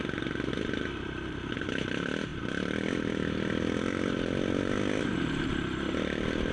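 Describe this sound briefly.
Honda TRX450 sport quad's engine running as it is ridden along a muddy trail, the pitch rising and falling as the throttle is opened and eased off.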